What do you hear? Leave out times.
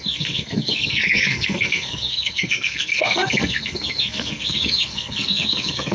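A brood of five-week-old chicks peeping constantly, many high cheeps overlapping, with occasional thumps and rustles of movement among them.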